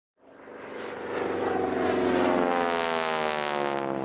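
Airplane flying past, swelling in and then dropping in pitch as it goes by.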